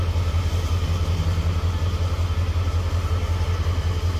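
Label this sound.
freight train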